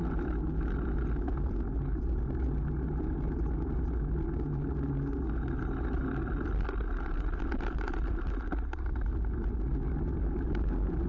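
Steady low wind rumble on a bike-mounted camera's microphone while cycling, mixed with the hum of car engines in slow traffic just ahead. An engine note rises near the end.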